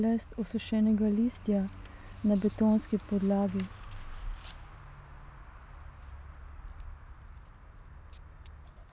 v hladu jutra visokega poletja
molčečnost, ki prerašča v tišino
tišina betonskih plošč
30. junij 2013
šelest osušenega listja na betonski podlagi